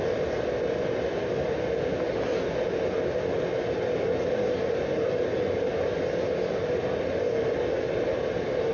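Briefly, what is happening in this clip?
Steady white-noise masking sound in a courtroom, an even rushing noise with no breaks, switched on during a bench conference so the sidebar talk between judge and counsel cannot be heard.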